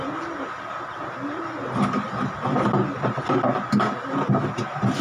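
Knocks and sharp clicks of a wooden pigeon widowhood box being handled and fitted, several of them in the second half, under low voices.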